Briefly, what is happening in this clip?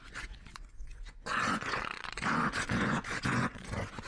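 Dog growling.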